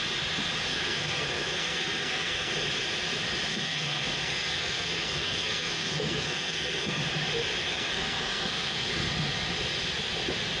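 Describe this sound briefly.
Narrow-gauge steam locomotive hissing steadily and loudly with escaping steam as it runs along the line, over a low rumble of its wheels on the rails.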